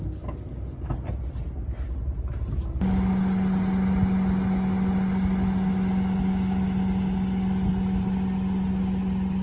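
A few light clicks and knocks, then, about two and a half seconds in, a steady mechanical hum of one unchanging pitch starts abruptly and runs on.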